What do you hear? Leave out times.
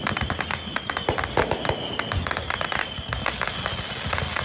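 Fireworks crackling and popping.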